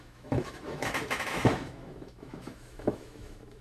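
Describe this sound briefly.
Tabletop handling noises: a sharp knock.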